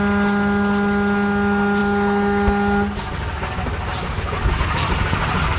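A horn gives one long, steady blast, the signal for releasing the racing pigeons. It cuts off about three seconds in, leaving a steady low rumble.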